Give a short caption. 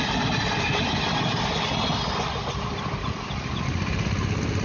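Indian Railways diesel locomotive passing close by at the head of an express passenger train, its engine and the coaches' wheels making a steady rumble with rattling over the rail joints.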